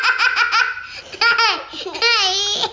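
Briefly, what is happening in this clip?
Young children laughing hard in rapid pulses.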